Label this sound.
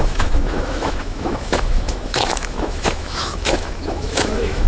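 footsteps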